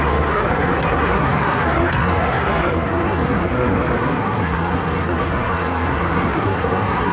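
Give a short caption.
Steady cabin noise of an Airbus A321 airliner in flight: an even, loud rushing roar from the engines and air streaming past the fuselage.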